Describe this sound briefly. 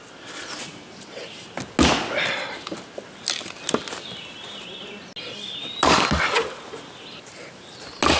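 Axe splitting firewood rounds.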